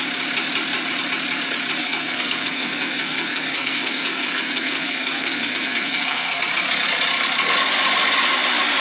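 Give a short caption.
Husqvarna chainsaw running continuously while cutting logs on a dull chain, the engine note dipping and climbing back several times.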